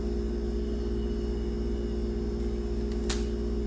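A steady low hum of several even tones, with one short click about three seconds in.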